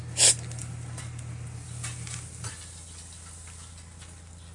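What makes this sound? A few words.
engine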